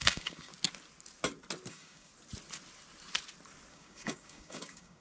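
Small twig fire crackling inside a folded metal windshield used as a stove, giving about a dozen sharp, irregular snaps and clicks.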